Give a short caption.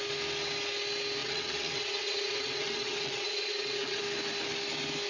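Electric hand mixer running steadily at one speed with a constant motor whine, its beaters whipping egg whites and sugar into a French meringue.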